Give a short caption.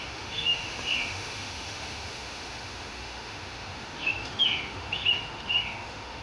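Steady hiss of falling rain, with a songbird singing two short phrases over it.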